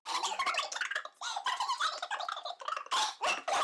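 Two women laughing loudly and helplessly, in uneven fits that break off and start again.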